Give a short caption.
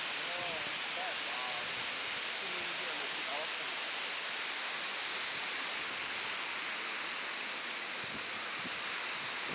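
Kuang Si Falls.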